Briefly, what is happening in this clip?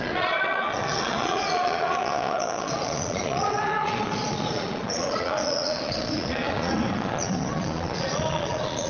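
Basketball game in a large gym: a basketball bouncing on the hardwood court amid the steady chatter and shouts of players and spectators, with the hall's echo.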